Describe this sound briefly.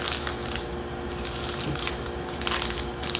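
Thin clear plastic treat bag crinkling faintly as a cakesicle is slid into it and the bag is handled, with soft scattered crackles.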